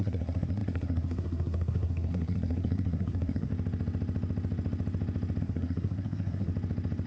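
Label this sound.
motorcycle exhaust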